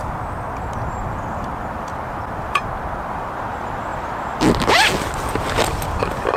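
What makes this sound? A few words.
zipper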